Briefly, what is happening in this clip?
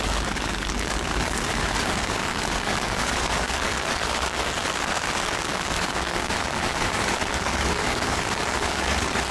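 Rain falling on the fabric of a tent, heard from inside.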